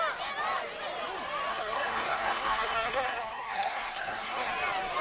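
Many voices shouting and calling over one another from the sidelines and field of a youth football game as a play runs. A steady, high referee's whistle starts right at the end.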